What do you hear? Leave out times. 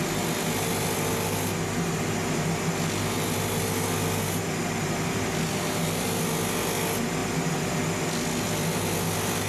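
Rotary sandpaper wheel of a shoe-finishing machine running with a steady motor hum.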